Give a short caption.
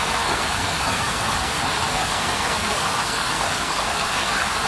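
Steady rushing of running water.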